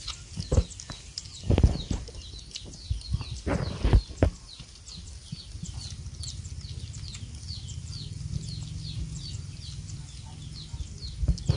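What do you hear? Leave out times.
Puppies eating from a metal bowl.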